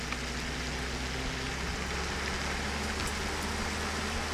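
Stock Chevrolet Colorado ZR2's 2.8-litre Duramax four-cylinder turbodiesel cruising at town speed, picked up by a microphone beside the stock exhaust: a steady low engine drone under a rushing hiss of tyre and wind noise.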